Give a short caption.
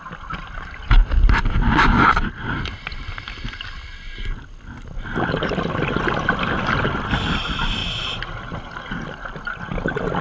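Scuba diver's breathing heard underwater.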